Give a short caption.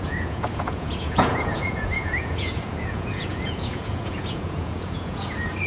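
House sparrows chirping: a steady run of short, high chirps, typical of a fledgling begging from its parent.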